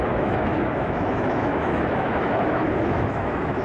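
Steady jet noise from a Dassault Rafale C's twin Snecma M88 turbofans as the fighter flies a tight, high-g turn in an air display.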